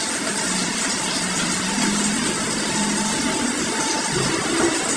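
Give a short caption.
Food frying in a pan on a gas stove.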